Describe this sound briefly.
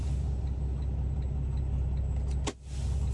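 Truck's diesel engine idling steadily, heard from inside the cab.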